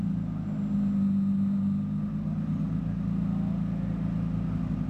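Porsche 996 Turbo's modified twin-turbo flat-six running at low revs with a steady exhaust drone as the car creeps forward.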